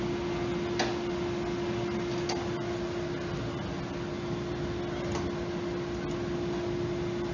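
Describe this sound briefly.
Bauer model 333 peanut drum roaster running with its drum motor and exhaust fan on: a steady machine hum carrying one constant tone, with a few light clicks scattered through.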